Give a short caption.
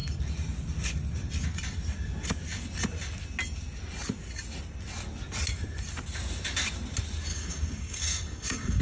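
Donkey hoof being pared with a large flat hoof-trimming blade.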